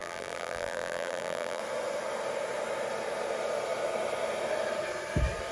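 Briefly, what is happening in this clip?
Handheld hair dryer running steadily, blowing wet acrylic paint outward across a canvas, with a faint steady motor whine in its rushing air.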